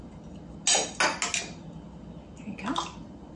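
A few sharp clinks of a drinking glass, bunched about a second in, with a softer knock near the end, as mandarin orange segments are put into a glass of water.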